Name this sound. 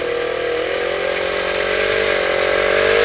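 snowmobile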